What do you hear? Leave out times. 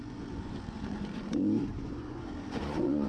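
Off-road dirt bike engine revving hard in repeated bursts on and off the throttle, with short lulls between.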